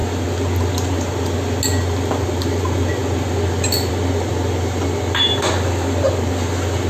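Flour-and-water slurry poured into boiling soup in an aluminium pressure cooker, over a low steady hum, followed by a few sharp clinks of a steel spoon against the pot as the stirring begins near the end.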